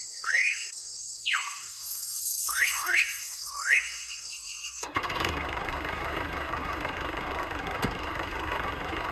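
Tractor engine sound, in the first half several short rising whines like an engine being cranked and revved. About four and a half seconds in it changes abruptly to a steady engine rumble with hiss.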